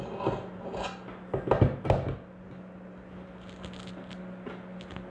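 Stainless steel mixing bowl clunking and scraping against the plastic base of a stand mixer as it is set down and seated, the loudest knocks about one and a half seconds in, then a few light clicks of handling. A steady low hum runs underneath.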